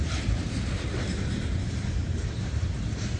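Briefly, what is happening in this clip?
Freight train cars of covered hoppers and tank cars rolling past: a steady rumble of steel wheels on rail.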